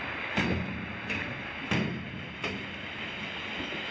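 Footsteps on a metal diamond-plate footbridge deck, about one step every two-thirds of a second, over the steady rush of river water.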